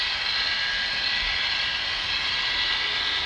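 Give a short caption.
Model train of Kato Amtrak Superliner cars running on a layout's track, heard from a camera riding on the train: a steady rushing of the wheels on the rails with a thin whine.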